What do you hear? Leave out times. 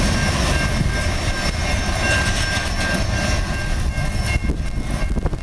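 Loaded crude-oil tank cars and other freight cars rolling past on steel rails, a steady heavy rumble of wheels on track.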